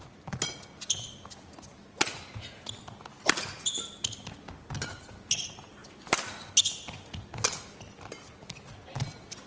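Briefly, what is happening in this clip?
Badminton rally: a string of sharp racket hits on the shuttlecock, trading back and forth at an irregular pace, with short shoe squeaks on the court mat between strokes.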